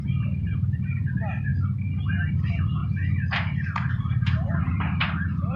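Birds chirping in the background, many short quick notes over a low steady rumble, with a few sharp clicks in the second half.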